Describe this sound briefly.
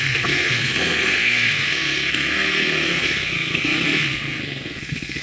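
Enduro dirt bike's engine running and revving up and down as it is ridden off-road, its pitch rising and falling repeatedly.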